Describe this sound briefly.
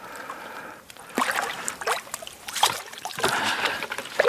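Water splashing and sloshing in the shallows as a hooked carp is drawn to the bank and netted.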